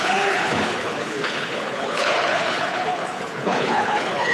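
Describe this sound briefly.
Indoor ice hockey rink during play: spectators' voices talking and calling out in a large echoing hall, with repeated sharp knocks of sticks and puck against the ice and boards.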